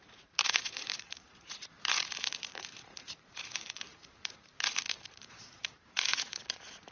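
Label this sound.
slime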